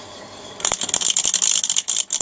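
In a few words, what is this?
drain pump motor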